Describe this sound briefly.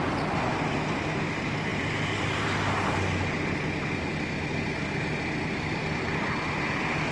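Crane truck engine running steadily, with a steady high whine over its low hum.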